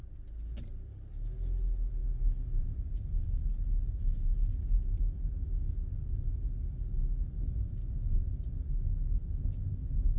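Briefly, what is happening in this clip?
Low rumble of a car driving slowly, heard from inside the cabin.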